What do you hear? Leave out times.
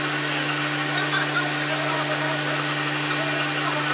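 Corded electric hair clippers running with a steady buzzing hum while being drawn through hair on top of the head.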